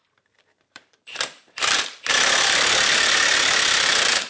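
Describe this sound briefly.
A run of sharp metal knocks and clanks as a rusted axle-shaft U-joint is worked on the bench.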